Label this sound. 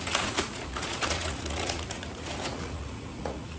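chip bag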